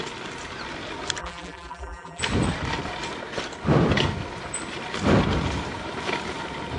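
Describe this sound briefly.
Single-cylinder four-stroke engine of a KTM EXC 500 dirt bike.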